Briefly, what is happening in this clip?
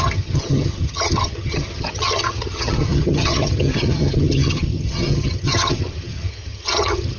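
A cow being milked by hand.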